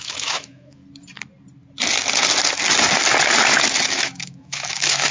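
Clear plastic wrapping crinkling as it is handled around a boxed lipstick set: a short spell at the start, a quiet second or so, then loud continuous crinkling from about one and a half seconds in, with a brief pause near the end.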